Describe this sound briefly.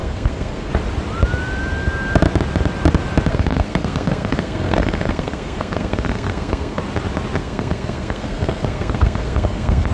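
Fireworks display.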